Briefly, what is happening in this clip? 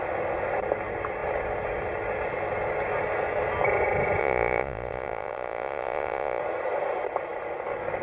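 Uniden Grant XL CB radio on receive over a skip band: a steady wash of static and band noise with faint, garbled distant voices.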